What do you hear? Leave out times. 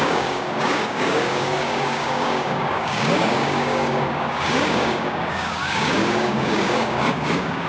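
Monster truck engine revving again and again, its pitch sweeping up with each burst of throttle, over a constant loud rushing noise.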